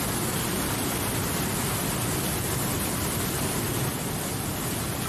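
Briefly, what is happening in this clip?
Whitewater rapids rushing over boulders.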